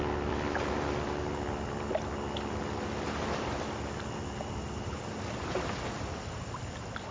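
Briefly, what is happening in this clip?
Single-engine floatplane's propeller engine droning steadily as it flies over, with wind and water noise.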